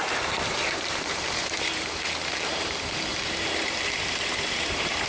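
Gentle lapping and trickling of small lake ripples close to the microphone, with scattered light ticks of water.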